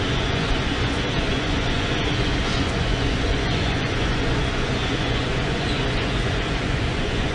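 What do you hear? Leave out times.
Steady outdoor background noise: an even rumble and hiss with no distinct events.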